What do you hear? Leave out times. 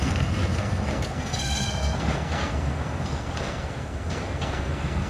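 City trams running on street track close by, a steady low rumble of motors and steel wheels on the rails.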